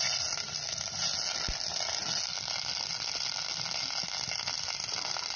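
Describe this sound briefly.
Peas and carrots sizzling in hot oil in a clay pot as they are dropped in by hand.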